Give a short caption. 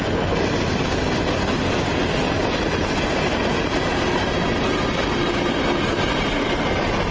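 Freight cars of a long CSX mixed freight train (hoppers and boxcars) rolling steadily past, a constant wheel-and-rail rumble with clickety-clack over the rail joints.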